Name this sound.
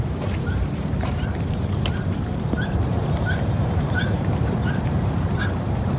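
animal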